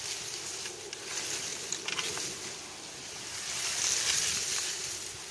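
Steady outdoor hiss with faint rustling and a few light clicks about a half and one and a half seconds in.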